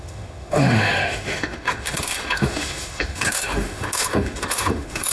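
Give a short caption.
Ratcheting wrenches loosening the 18 mm nuts on a driveshaft flex disc's (guibo's) bolts.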